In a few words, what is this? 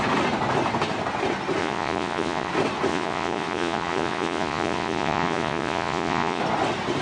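passenger train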